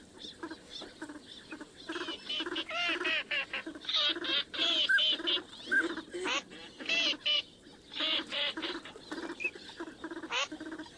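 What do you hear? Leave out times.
Recorded wild duck calls, teal among them, used as a hunting lure.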